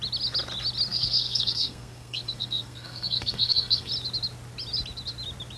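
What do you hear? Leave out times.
A group of day-old Australorp chicks peeping, many quick high peeps overlapping almost without let-up, broken by a few short pauses. A faint steady hum runs underneath.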